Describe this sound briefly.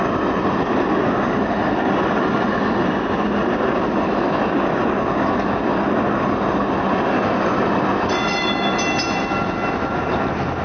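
A DART electric light-rail train rolling past close by: a steady rumble of steel wheels on rail.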